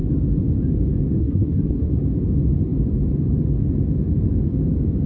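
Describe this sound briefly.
Steady low rumble inside the cabin of an Airbus A320neo, from its CFM LEAP-1A turbofan engines and airflow over the fuselage during the climb after takeoff.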